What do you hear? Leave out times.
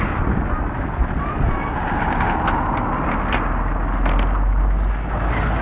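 Street traffic at a tram stop.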